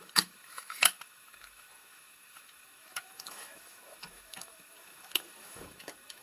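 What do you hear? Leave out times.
Plastic clicks and taps from a toy flatbed truck's bed being tilted down by hand. There are a handful of sharp clicks.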